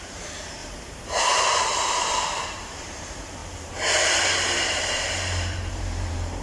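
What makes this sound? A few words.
breathing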